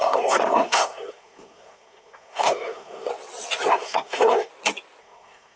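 A judoka and a homemade throwing dummy in a judo jacket going down onto tatami mats: rustling and scuffing of the jacket and bodies on the mat, a sharp thump about two seconds in, and a few short knocks near the end.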